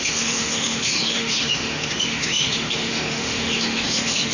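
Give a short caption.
Fischer's lovebirds chirping and chattering in rapid, high, short calls that keep up throughout, over a steady low hum.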